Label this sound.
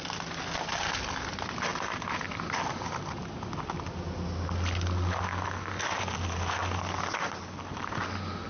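footsteps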